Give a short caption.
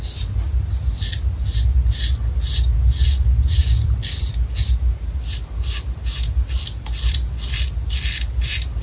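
Ever Ready 1914 single-edge safety razor scraping through a day's stubble under lather on the first pass.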